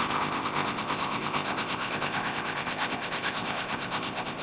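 Crayola Colours of the World coloured pencil shading on colouring-book paper: soft, scratchy pencil strokes going back and forth in a quick, even rhythm.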